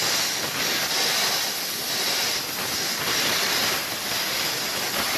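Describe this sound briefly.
Oxy-fuel gas welding torch flame hissing steadily while filler rod is melted onto a small steel part.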